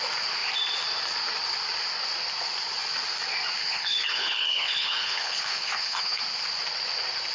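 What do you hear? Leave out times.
Steady, high-pitched drone of insects in the trees.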